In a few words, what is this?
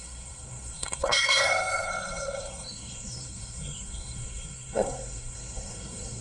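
stones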